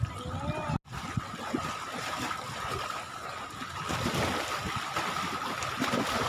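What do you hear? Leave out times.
Seawater splashing and lapping against a rocky shore, with a steady hiss and a faint, steady high tone under it.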